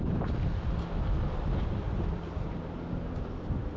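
Low, steady rumble of city street traffic, with wind buffeting the microphone. There is a louder swell about half a second in.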